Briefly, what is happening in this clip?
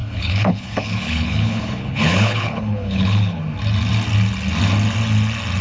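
Demolition derby car's engine running hard and revving up and down, heard from inside its stripped-out cabin.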